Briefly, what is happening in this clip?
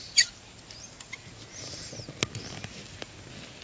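Hands working a plastic football and threading string and cord through holes in it with a thin metal tool: scattered small clicks, taps and scrapes.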